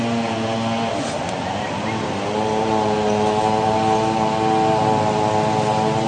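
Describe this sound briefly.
Steady drone of an engine running unseen nearby.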